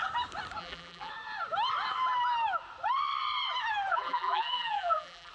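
Water slide riders screaming and whooping in a run of long, high shrieks, each rising and falling in pitch, several voices overlapping.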